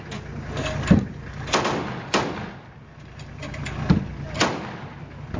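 Armoured vehicle's engine running steadily, with several sharp gunshots cracking over it, the loudest about a half, one and a half, two, three and a half and four seconds in.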